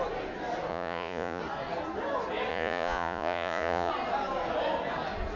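Many people chatting at once, a steady hubbub of overlapping voices with no single voice standing out.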